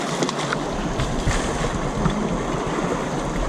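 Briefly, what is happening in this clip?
Steady rush of a shallow flowing river, with scattered short splashes of water around wading elephants.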